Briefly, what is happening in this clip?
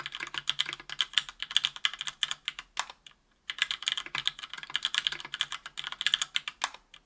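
Typing on a KBDfans Tofu 60% aluminium mechanical keyboard fitted with stock, unlubricated SP-Star Nana 65 g linear switches on an aluminium plate, with GMK keycaps.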